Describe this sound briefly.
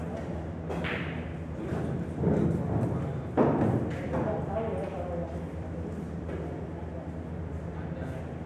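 Pool shot.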